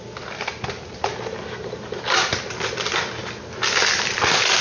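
Cardboard frozen-food box being opened and a plastic-wrapped Lean Pocket sandwich pulled out: a run of crackling, rustling and scraping noises that get louder about two seconds in and again near the end.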